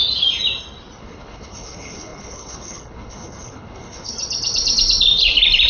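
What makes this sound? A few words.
bird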